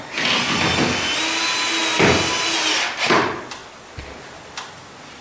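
Cordless drill driving a drywall screw through the ceiling sheetrock into the framing to tighten its loose edge: a steady motor whine for about three seconds, with two sharp knocks near its end.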